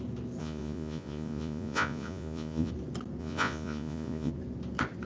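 Clicks at a computer: three sharp clicks about a second and a half apart, with a few fainter ticks between them, over a low steady hum.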